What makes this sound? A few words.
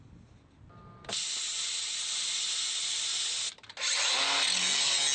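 plasma cutter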